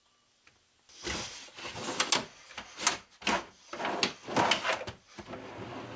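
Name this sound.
drawer slide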